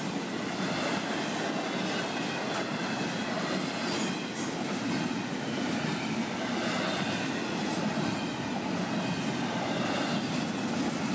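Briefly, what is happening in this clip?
Florida East Coast Railway freight train rolling past close by, a steady loud rumble of cars with wheels clacking over the rail joints and a wavering high-pitched wheel squeal on and off.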